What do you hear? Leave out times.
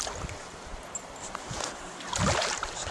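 Hooked silver (coho) salmon thrashing at the surface of shallow river water, splashing in several irregular bursts.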